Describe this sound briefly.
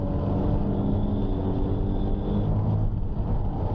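Nissan 370Z's 3.7-litre VQ V6 engine under hard acceleration, heard from inside the cabin.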